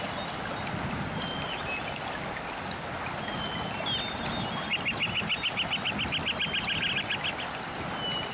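Outdoor countryside ambience: a steady hiss with short, high bird chirps, and a little past halfway a rapid run of about twenty high, repeated notes at about eight a second from a bird.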